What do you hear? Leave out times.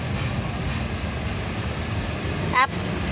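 Small dog playing with a plush toy right against the phone: a steady low rumble of fur and toy rubbing on the microphone.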